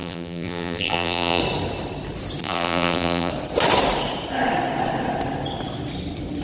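Badminton racquets striking a shuttlecock in a rally: three sharp hits between about a half and three and a half seconds in, each echoing in the hall.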